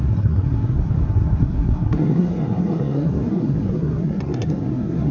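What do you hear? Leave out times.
Steady rumble of a Boeing 787's engines and rushing air heard inside the passenger cabin.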